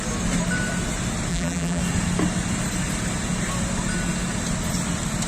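Open inspection jeep's engine idling: a steady low hum and rumble.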